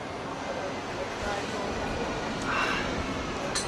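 Outdoor street ambience: a steady hum of city traffic with faint voices of people nearby, rising briefly for a moment about three seconds in.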